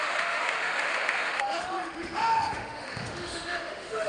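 Crowd noise in a packed basketball gym, cut off abruptly about one and a half seconds in. Court sound follows: players shouting and a basketball being dribbled on the hardwood floor.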